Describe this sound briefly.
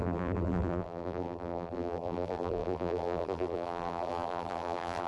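A train running on the line, a steady noisy rumble and clatter.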